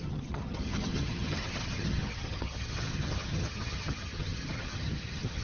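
Mountain bike ridden along a leaf-covered forest singletrack: tyres rolling over the dirt, with the bike's mechanical rattle and scattered clicks, and a couple of low thumps over bumps in the trail.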